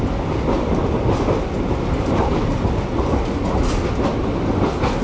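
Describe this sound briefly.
Narrow-gauge heritage train running along the track: a steady rumble of wheels on rail, with the clickety-clack of rail joints and scattered sharper clicks.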